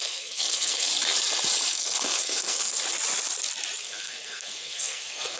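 Footsteps crunching through dry leaf litter and grass, coming closer, then loud irregular rustling and crackling close to the microphone as the phone is handled, settling down near the end.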